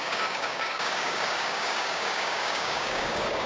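Machinery running with a steady mechanical clatter.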